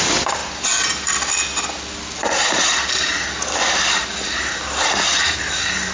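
An 8-inch Shun chef's knife slicing through kiwi fruit. The blade taps faintly and unevenly on the cutting board, about twice a second, starting under half a second in.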